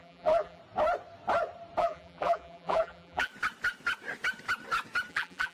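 A dog barking in an even series, about two barks a second. About three and a half seconds in, the barking turns faster and higher-pitched, about three barks a second.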